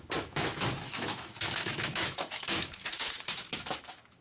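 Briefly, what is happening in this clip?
Office equipment and furniture being smashed and knocked to the floor.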